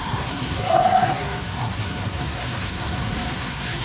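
Outdoor woodland ambience: a short call that rises and then holds its pitch about a second in, several brief high bird chirps in the second half, and a steady low hum underneath.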